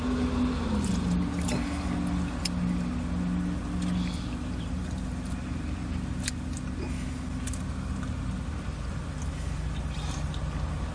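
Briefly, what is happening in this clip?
Steady low rumble of an idling car engine heard from inside the cabin.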